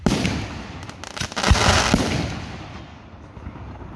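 Aerial fireworks shells bursting overhead: a sharp bang a quarter second in, a run of smaller pops and crackle, and two more bangs about two seconds in, then the noise dies away.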